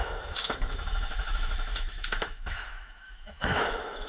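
Several single airsoft gun shots, sharp clacks at irregular intervals, the loudest right at the start and another strong one about three and a half seconds in.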